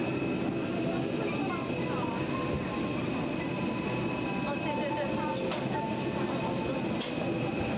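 Steady cabin noise inside a parked airliner during boarding: a constant rush of air from the ventilation with a thin, unchanging high whine, under a murmur of passengers' voices.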